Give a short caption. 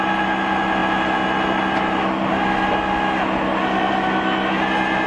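Flatbed tow truck's winch and hydraulics running as a car is pulled up the tilted bed: a steady mechanical whine made of several tones.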